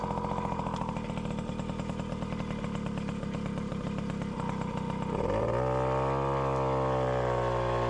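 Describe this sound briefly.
Tomos XL 45 moped's 49 cc single-cylinder two-stroke engine with a Tecno Bullet expansion exhaust, running under way.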